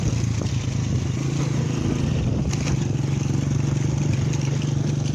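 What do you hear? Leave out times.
Motorcycle engine running steadily under way, heard from the rider's own bike, with wind and road noise over it.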